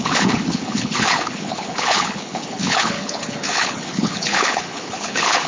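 Water being bailed out of a muddy hole with a steel bowl: an even rhythm of scoops and thrown splashes, a little more than one a second.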